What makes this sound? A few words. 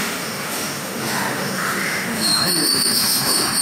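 bird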